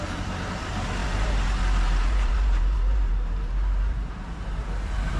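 Motor vehicle passing on the street: its engine rumble and road noise swell about a second in and fade again after about four seconds.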